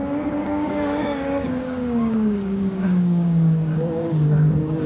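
Motorcycle engine running hard. Its pitch peaks about a second in, falls slowly over the next couple of seconds, then settles lower with small dips near the end.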